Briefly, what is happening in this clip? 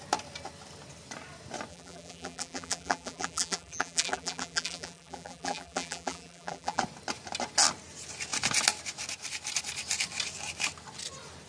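A small brush scrubbing the solder joints of an amplifier's selector switch on the back of a circuit board, in rapid back-and-forth strokes.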